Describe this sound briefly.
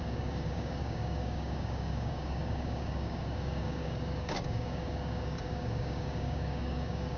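Ladder truck's engine and aerial hydraulics running steadily as the bucket is lowered.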